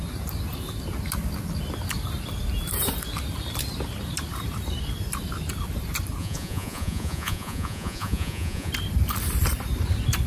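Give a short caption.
Close-up chewing and mouth smacking of a person eating pig stomach, heard as many small scattered clicks.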